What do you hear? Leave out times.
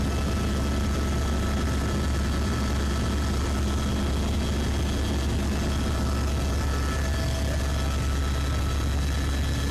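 Helicopter in flight, heard from inside the cabin: a loud, steady drone of engine and rotors, heavy in the low end, with several constant whining tones above it.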